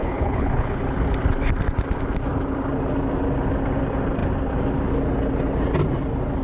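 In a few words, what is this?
truck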